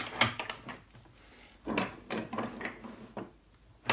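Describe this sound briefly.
3D printer kit parts being shifted and pushed into place by hand on a table.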